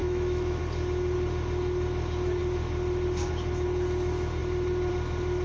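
Steady machine hum of a stationary train's onboard equipment, with a higher tone pulsing at a regular beat above it. A brief click about three seconds in.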